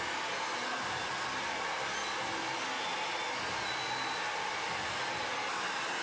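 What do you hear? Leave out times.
Handheld hair dryer blowing steadily while hair is brush-styled.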